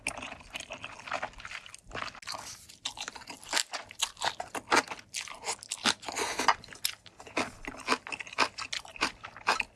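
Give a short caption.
Close-miked eating of ramen and dumplings.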